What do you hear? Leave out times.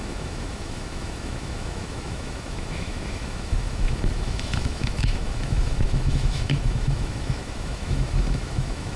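Steady hiss of the recording microphone.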